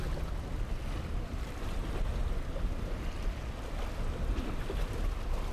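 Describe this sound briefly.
Surf and breaking waves with heavy wind buffeting the microphone, over the running hum of a small center-console boat's Suzuki outboard motor as it crosses rough water.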